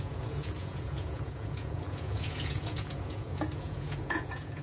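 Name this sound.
deep frying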